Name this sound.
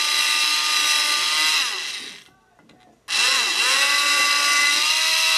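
immersion blender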